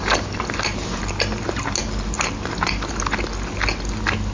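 A person chewing a mouthful of crab salad with lips closed: short mouth clicks and smacks about twice a second.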